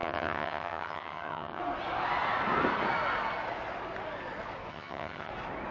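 Arena crowd shouting and cheering, many voices at once, swelling about two seconds in and easing off again toward the end.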